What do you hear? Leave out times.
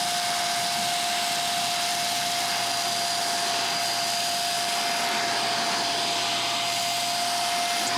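Hoover Air Lift Lite bagless upright vacuum running, drawing air through its hose and pet hair brush tool as it sucks crumbs off a carpet. It makes a steady rush of air with a steady high whine over it.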